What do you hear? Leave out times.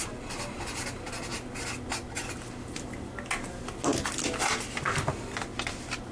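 Marker writing on a pink sticky note, faint scratching strokes.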